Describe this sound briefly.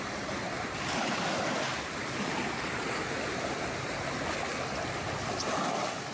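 Small waves lapping and washing up a sandy beach at the water's edge, in a few surges.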